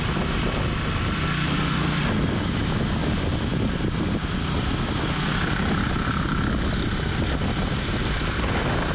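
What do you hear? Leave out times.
Motor vehicle running steadily while riding along, a constant low engine hum under loud rushing wind and road noise.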